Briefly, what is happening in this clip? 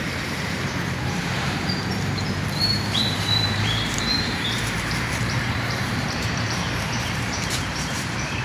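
Outdoor ambience: a steady low hum under a noisy background.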